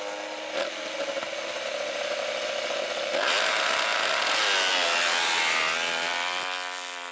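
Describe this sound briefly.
Ducati Desmosedici MotoGP bike's V4 engine running at a steady idle.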